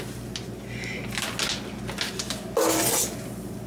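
A metal spoon scraping and clinking in a stainless steel mixing bowl as soft meringue batter is scooped out, with a few light clicks and a brief louder noise about three seconds in.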